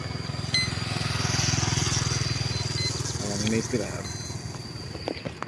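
Small underbone motorcycle riding past close by, its single-cylinder engine running with a steady low putter that grows louder to a peak about one and a half seconds in and then fades away.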